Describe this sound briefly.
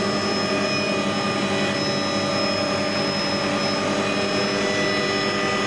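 Helicopter engine and rotors running, heard from inside the cabin as it takes off: a loud, steady drone with several steady whining tones.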